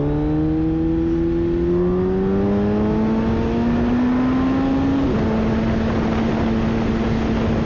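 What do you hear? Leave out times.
Suzuki Hayabusa's inline-four engine under way.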